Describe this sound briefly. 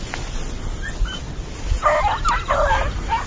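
Coursing dogs yelping and whining.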